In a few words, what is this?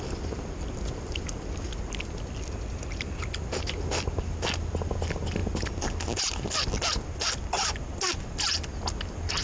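puffer fish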